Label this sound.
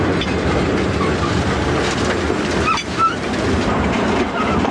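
train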